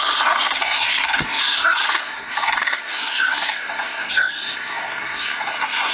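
Northern pintails calling: short whistled notes, about one a second, over a dense chorus of rapid, higher-pitched chirping calls.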